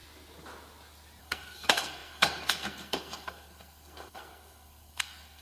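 Sheet-metal repair panel being held and shifted against a car body's wheel-arch panel: a scattering of sharp metallic taps and clicks. The knocks cluster between about one and a half and three and a half seconds in, with one more near the end.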